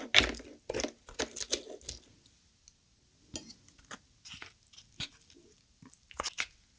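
Chopsticks mixing rice into the roe of a soy-marinated crab's shell, a dense run of wet clicks and crackles for about two seconds. Then sparser clicks as a wooden spoon scrapes rice out of the crab shell.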